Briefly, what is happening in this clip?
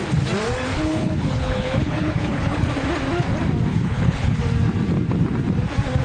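Dual brushless electric motors of a 22-inch RC jet ski whining as it runs and turns on the water.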